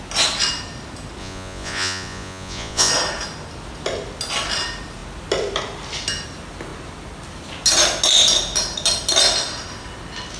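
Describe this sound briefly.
Kitchen clatter: a utensil clinking and scraping against a bowl in short irregular knocks, coming thick and fast in two busier spells, as food is scooped out and tipped into a glass jar.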